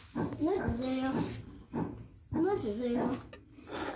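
Young children's voices: two drawn-out vocal sounds without clear words, each about a second long, with short quiet gaps around them.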